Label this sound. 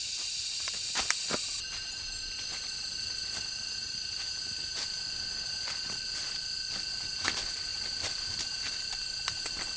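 insects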